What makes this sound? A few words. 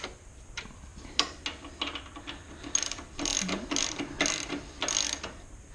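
ratchet wrench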